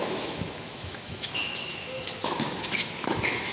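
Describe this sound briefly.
Tennis ball being struck and bouncing on a hard court.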